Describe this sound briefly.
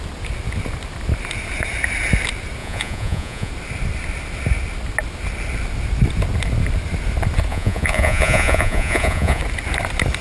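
Underwater audio from a camera in a lake: a low rumble with scattered sharp clicks and ticks.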